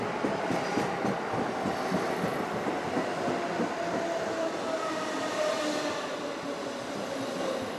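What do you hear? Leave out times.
Hamburg U-Bahn DT3-series train pulling into the station. Wheels clatter over the rail joints as it passes, and a motor whine slides steadily down in pitch as the train slows.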